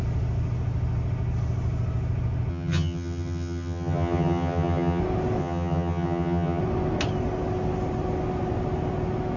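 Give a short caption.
Semi truck diesel engine idling.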